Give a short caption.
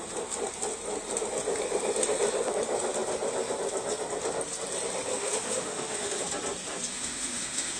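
Hartland large-scale model Disneyland Railroad locomotive, the Ernest S. Marsh, running on its track: a steady whir of the electric motor and gears with rapid clicking of the wheels on the rails.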